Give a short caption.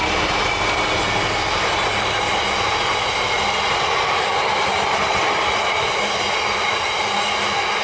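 Class 66 diesel freight locomotive approaching and passing.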